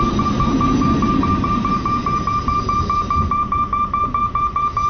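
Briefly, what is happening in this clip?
EMU electric local train running past.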